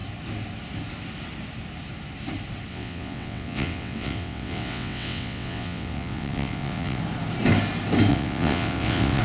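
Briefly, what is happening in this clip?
A Colas Rail Class 70 diesel locomotive approaches and passes close by, growing steadily louder.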